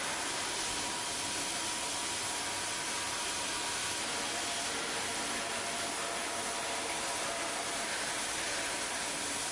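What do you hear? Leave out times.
Cutting torch of a CNC plate profiling machine burning through steel plate: a loud, steady hiss with a steady whistle-like tone in it.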